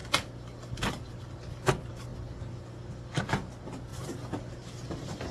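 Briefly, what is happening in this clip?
Irregular knocks, scrapes and rustling of a fish shipping box being unpacked and the bagged fish lifted out. A steady low hum runs underneath.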